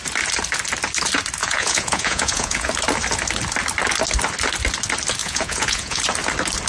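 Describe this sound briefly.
Light rain pattering and dripping: a dense stream of small irregular ticks.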